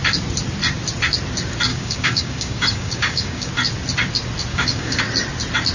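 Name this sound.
ticking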